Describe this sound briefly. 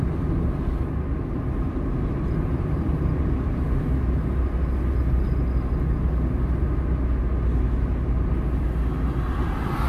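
Car driving along a road, heard from inside the cabin: a steady low rumble of engine and tyres.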